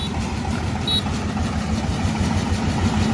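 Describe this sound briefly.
Single-cylinder diesel engine of a self-propelled rice thresher running steadily as the machine is driven along, a rapid low thudding that grows slightly louder.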